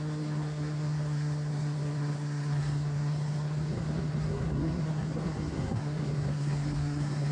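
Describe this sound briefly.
Correct Craft towboat's inboard engine running at a steady towing speed, a constant hum, with the wake's water rushing and wind buffeting the microphone.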